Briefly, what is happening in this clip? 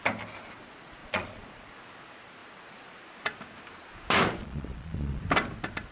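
Sawn beef marrow bones being handled and set down on a metal tray.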